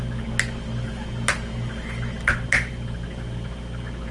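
Plastic screw cap of a new liquid vitamin bottle clicking as it is twisted off for the first time: four short sharp clicks, the last two close together near the end and the loudest.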